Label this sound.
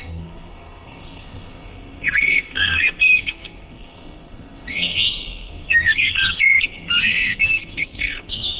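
songbird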